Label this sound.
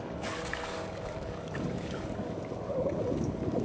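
motorboat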